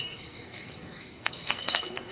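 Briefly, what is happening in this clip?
Small bells on a colourful hanging bell ornament tinkling and clinking faintly as it is held up and swung.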